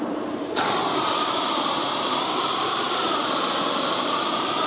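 Propane roofing torch burning with a steady hiss, fed from a cylinder on a hand cart; it jumps suddenly louder about a second in. The uploader wonders whether it is running on low propane pressure.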